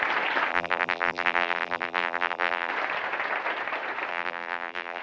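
Audience applauding, a dense steady patter of many hands that tapers off near the end.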